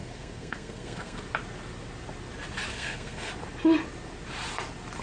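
Paper birthday-card envelope being opened and handled by a child's fingers: faint rustling with a few light clicks, and a brief voice sound about four seconds in.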